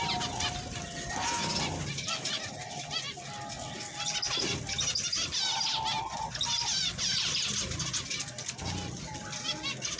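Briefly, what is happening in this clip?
Flock of zebra finches calling.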